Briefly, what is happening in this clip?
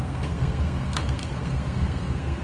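A few light clicks and taps as a replacement sensor is fitted into a Rheem water heater, over a steady low hum.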